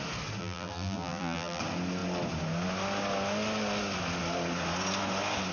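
Engine of a modified Suzuki Samurai trial 4x4 revving up and down repeatedly as it drives through a mud and water pit, its tyres churning through the mud.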